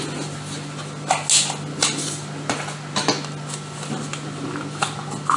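A plastic Play-Doh tub being handled and dough pulled out of it: a few light plastic clicks and taps, the loudest about one and a half seconds in.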